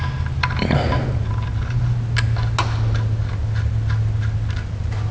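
Light metallic clicks and ticks as the oil drain bolt is threaded by hand into the Scion FR-S's oil pan, a few scattered taps mostly in the first three seconds. A steady low hum runs underneath and gets stronger about two seconds in.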